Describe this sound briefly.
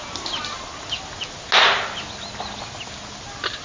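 A few sharp knocks with a short ringing tail.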